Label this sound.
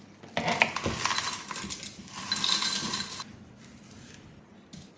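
granola pouring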